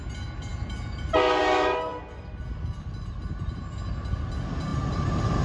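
Mechanical McKenzie-Holland "teardrop" level-crossing bell ringing with rapid, even strokes. About a second in, a freight train's horn sounds once, briefly, and the train's low engine and wheel noise grows louder as it approaches.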